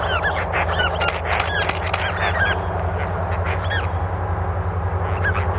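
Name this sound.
birds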